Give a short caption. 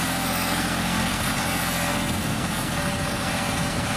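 Kubota B21 compact tractor-loader-backhoe's three-cylinder diesel engine running steadily, its note shifting briefly a few times as the loader is worked.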